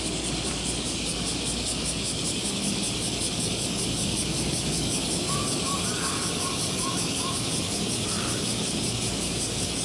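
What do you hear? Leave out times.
Insects trilling in a steady high hiss.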